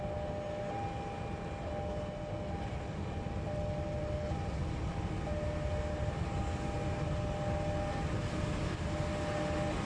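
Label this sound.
train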